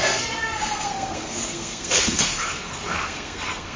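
A dog whining in one long, slowly falling call near the start, followed by a few knocks and scuffles about two seconds in.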